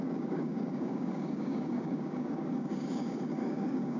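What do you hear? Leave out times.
Jet airliner cabin noise at cruise: a steady, dense rumble of engines and airflow, with a faint steady hum riding above it.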